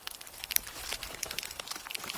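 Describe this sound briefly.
Grackles foraging in dry forest-floor litter and wood chips: a steady scatter of small pecking, scratching and rustling clicks.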